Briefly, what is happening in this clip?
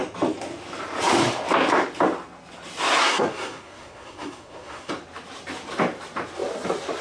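Laminate flooring planks being handled and pulled from their cardboard box: irregular knocks and clatters of the planks, with stretches of sliding, scraping and cardboard and plastic wrap rustling.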